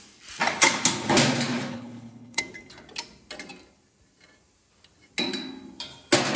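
Metal clicks and clanks from handling a gear-shift cable and its fittings on a steel chassis, in two clusters with a quiet gap between them.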